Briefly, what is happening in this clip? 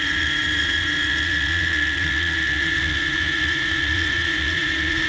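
Radical SR3 race car engine running at high revs at full throttle, heard from onboard the car.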